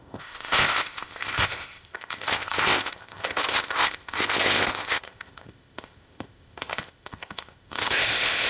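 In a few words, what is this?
frying meat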